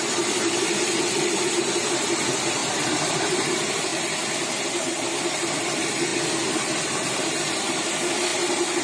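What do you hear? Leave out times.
Electric marble floor grinding machine running steadily as its rotating stone head grinds across the floor, a constant hum under an even hiss.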